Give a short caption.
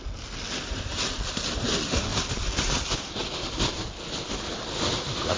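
A backpack being unzipped and handled, with short clicks and scrapes.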